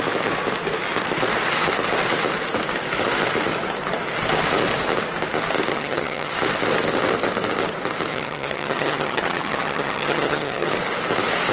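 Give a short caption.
Aerial firework shells launching and bursting in a continuous barrage of rapid, overlapping bangs with no pauses.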